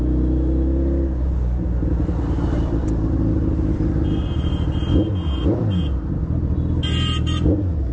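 Riding in town traffic: a motorcycle engine runs steadily, then changes pitch about one and a half seconds in. Vehicle horns honk several times around the middle, the loudest near the end of that stretch, among passing traffic.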